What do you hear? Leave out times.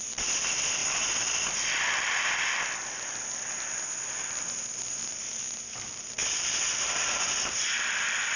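Plasma torch of a Torchmate CNC table cutting steel plate: a steady, loud hiss of the arc and air jet.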